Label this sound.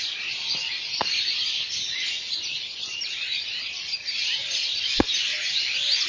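birds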